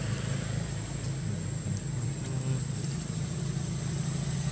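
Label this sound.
vehicle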